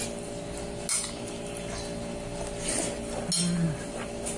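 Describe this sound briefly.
Metal spoon clinking and scraping against a ceramic plate during eating, with a handful of sharp clinks spread through. A steady low hum runs underneath.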